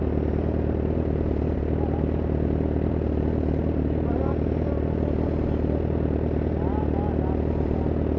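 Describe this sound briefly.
Motorcycle engine running steadily on the move.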